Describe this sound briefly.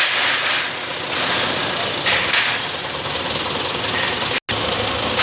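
Belarus 510 tractor's diesel engine idling steadily.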